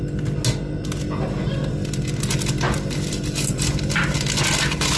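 Plastic sachet of vanilla flan mix crinkling as it is handled and squeezed out over a steel bowl of whipped cream, with a sharp click under a second in and scratchy rustles that grow busier near the end.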